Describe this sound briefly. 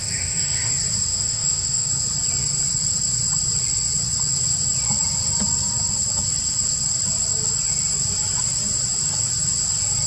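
Steady chorus of forest insects: a continuous high buzz with a thin unbroken tone above it, over a low rumble. A few faint chirps and rustles come and go.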